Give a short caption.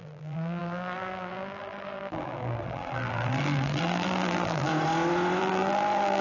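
Rally cars driving flat out on a gravel stage, their engines revving hard with repeated climbs in pitch broken by quick gear changes.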